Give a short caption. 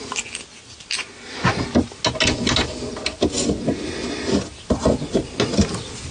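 Irregular sharp plastic clicks and taps as a speaker grille is handled, lined up and pressed onto a dashboard speaker.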